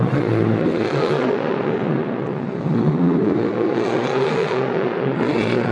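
Monster truck Maximum Destruction's supercharged V8 engine revving hard up and down during a freestyle run. The engine note drops briefly, then climbs again about two and a half seconds in.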